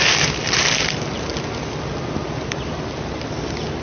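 Dry crunching and rustling of footsteps through dry grass and twigs, stopping about a second in; after that only a few faint ticks.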